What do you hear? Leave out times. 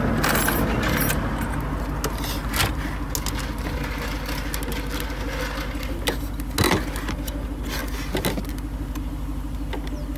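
A vehicle engine idling steadily as a low hum.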